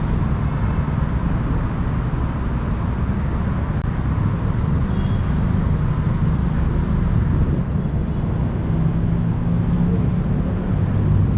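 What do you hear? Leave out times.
City street traffic: a steady low rumble of cars and other vehicles passing.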